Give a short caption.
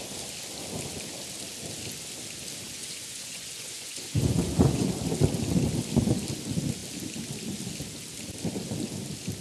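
Thunderstorm: steady heavy rain with distant thunder rumbling underneath.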